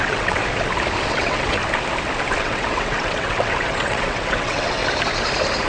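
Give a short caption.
Fountain water splashing and trickling steadily, a continuous even rush of falling water. A few faint high chirps come through now and then.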